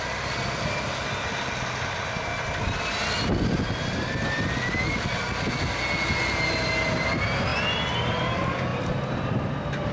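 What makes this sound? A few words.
tractor engine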